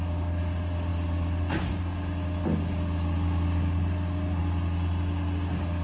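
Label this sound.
skid steer loader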